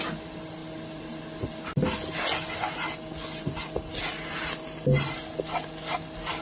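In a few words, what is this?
spatula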